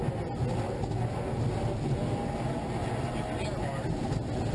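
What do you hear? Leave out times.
Glider on aerotow: a loud, steady rumble and rush of air in the cockpit as it rolls down a dirt strip and climbs away behind the tow plane.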